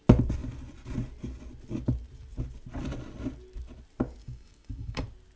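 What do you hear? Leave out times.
Objects being handled close to the microphone.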